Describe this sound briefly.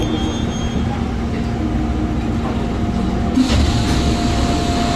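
Busan Metro 1000-series subway train with VVVF-IGBT inverter drive slowing into a station: motor and inverter whine falling in pitch over rumble and wheel squeal.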